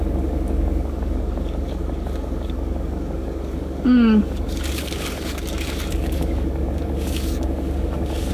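A person chewing a mouthful of sourdough breakfast sandwich, with one short hummed "mm" about halfway through, over the steady low hum of the parked car.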